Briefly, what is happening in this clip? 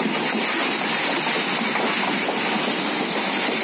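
Freight train of covered boxcars rolling steadily past close by: a continuous rumble with the dense clatter of steel wheels running over the rails, even in level throughout.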